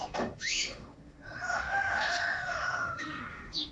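Rose-ringed parakeets give a few short, sharp rising squawks, and about a second and a half in a long drawn-out bird call of nearly two seconds, the loudest sound here, rings out.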